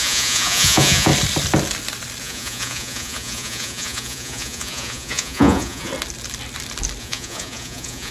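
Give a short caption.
Beef strips sizzling in an electric skillet, with the scrape and knock of a spatula turning them.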